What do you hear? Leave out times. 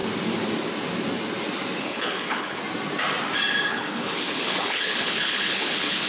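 Automatic tagliatelle fresh-pasta production line running with a steady machine hum.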